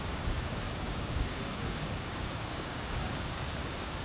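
Wind buffeting the microphone: a steady rushing noise with a gusty low rumble.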